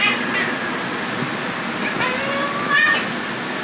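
Domestic cat making two short, faint calls, one just after the start and a slightly louder one about three seconds in, while it watches what its owner takes for a fly.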